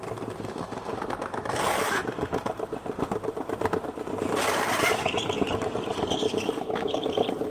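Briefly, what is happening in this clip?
Skateboard sounds: urethane wheels rolling on pavement, broken by several sharp clacks and slaps as the board is popped and landed.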